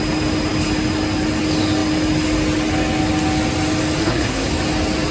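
Steady hum and hiss of a running Holztek CNC panel saw, with a constant low tone under the noise.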